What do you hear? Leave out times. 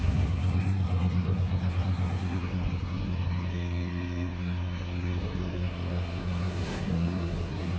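Farm tractor engine running steadily under load with a deep, even hum as it pulls a bund-forming implement through wet paddy-field mud.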